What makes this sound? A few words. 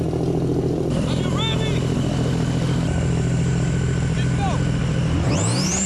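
jet ski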